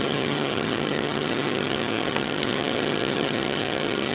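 Wind buffeting an outdoor microphone: a steady rumbling noise with a couple of faint ticks about two and a half seconds in.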